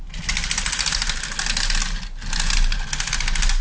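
Plastic track links of a COBI Panther Ausf. G brick model tank clicking rapidly as the tank is rolled by hand, in two runs with a short pause between them about halfway through.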